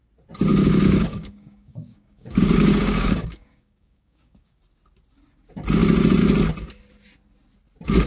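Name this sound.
sewing machine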